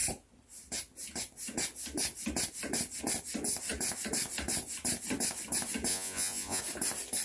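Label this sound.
hand pump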